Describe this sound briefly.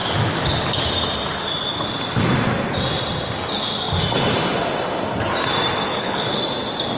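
Badminton rally in an echoing sports hall: sharp racket strikes on the shuttlecock, footfalls thudding on the sprung wooden court, and trainers squeaking in short bursts as the players change direction.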